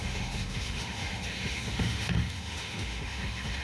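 Automatic transmission fluid draining from the loosened edge of a transmission oil pan into a drain pan, a steady pouring and dripping, with one sharp knock about two seconds in.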